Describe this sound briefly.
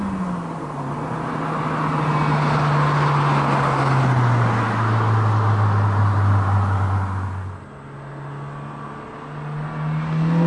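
Acura RSX Type-S's K20 four-cylinder through a Yonaka catback exhaust.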